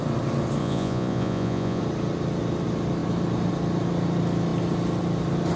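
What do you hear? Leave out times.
A steady machine hum made of several level tones. Over it come a few short, sharp clicks of a metal fork against a ceramic bowl.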